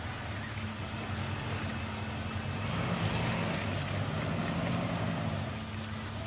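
Nissan Patrol 4x4 engine running at low speed as it crawls through a muddy rut, its note growing and rising a little about two and a half seconds in along with a louder rush of noise, then easing. A steady hiss of light rain lies under it.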